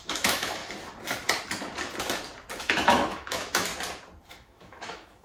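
Groundbait bag being opened and handled: irregular crinkling and crackling of the packaging, dying down after about four seconds.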